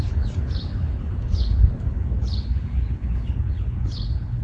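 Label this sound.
chirping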